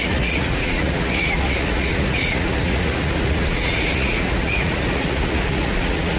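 A mountain stream rushing steadily, with a run of short, high chirping calls over it in the first few seconds.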